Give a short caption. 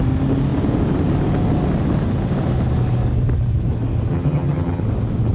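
Vehicle engine running on the move, its revs rising and falling and dropping back several times, over steady travelling noise.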